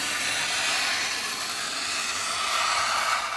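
X-Acto craft knife drawn along a ruler, slicing through leather in one long steady cut with a scraping hiss that fades out near the end.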